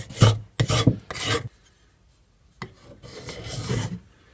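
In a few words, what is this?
card scraper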